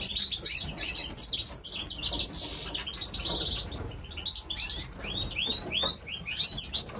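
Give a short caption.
A mixed flock of small aviary birds, canaries and budgerigars, chirping and twittering together in a dense, continuous chatter of high chirps.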